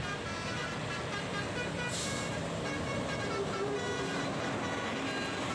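Telolet bus horn (Basuri) playing its multi-note tune in short, repeated notes over traffic noise from passing heavy vehicles, with a brief hiss about two seconds in.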